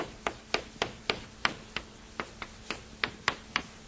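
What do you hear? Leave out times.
Chalk writing Japanese characters on a blackboard.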